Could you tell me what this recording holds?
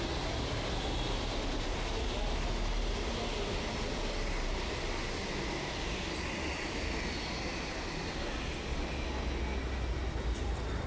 airport ambient sound
ambient sound at São Paulo airport, Brazil
airport, call, flight, sound